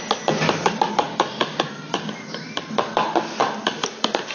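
A utensil clicking against a bowl in quick repeated strokes, about five a second, as a mixture is stirred; the strokes thin out midway, then pick up again.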